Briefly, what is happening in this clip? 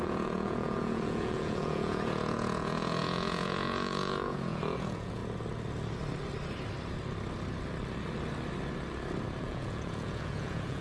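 Motorcycle engine running under way, with wind noise on a helmet-mounted camera's microphone.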